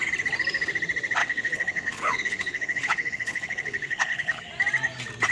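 White-crested laughingthrush (poksai jambul) calling: a long, fast, even trill of rapid notes held for about five seconds, after a few short calls at the start.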